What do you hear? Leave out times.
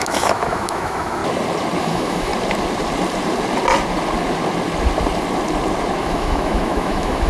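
A stream running steadily.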